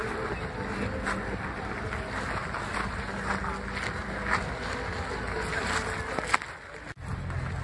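Outdoor crowd ambience with wind buffeting the microphone, faint voices and a few sharp clicks. After an abrupt cut near the end, a car engine hums low and steadily.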